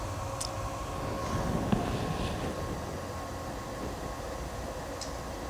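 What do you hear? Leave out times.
Cooling fans of a Growatt SPF5000ES inverter/charger running steadily under a heavy load of about 4.1 kW, which is 82% of its output. They make a continuous whirring hum with a faint steady tone and a few light ticks. The load is a 240 V water-heater element heating water in a bucket.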